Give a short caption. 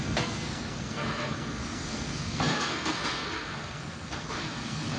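Steady din of a metalworking factory hall.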